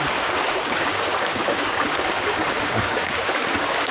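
Stream water babbling steadily over rocks, with a few light clicks and one sharper tick about three seconds in.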